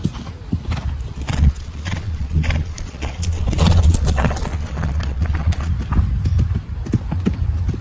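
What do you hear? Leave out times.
A horse's hoofbeats cantering on a soft arena surface, a steady run of dull thuds.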